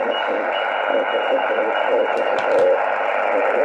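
Shortwave receiver audio from a Yaesu FT-818 tuned to lower sideband on the 40 m band, played through a small Bluetooth speaker: a steady hiss of band noise, cut off above the narrow sideband filter's passband, with a faint voice in it.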